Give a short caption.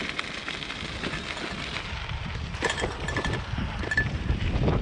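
Wind buffeting the microphone.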